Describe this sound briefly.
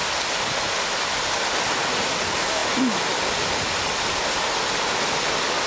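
Tall pond fountain's water jet falling back into the pond: steady, even splashing.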